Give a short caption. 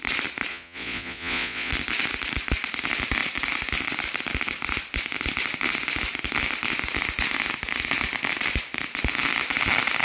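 Phantom Fireworks beer pack ground fountains burning.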